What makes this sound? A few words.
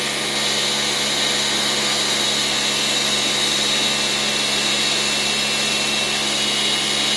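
motor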